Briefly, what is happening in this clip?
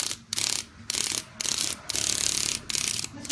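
Cicada giving its distress call in the grip of a katydid.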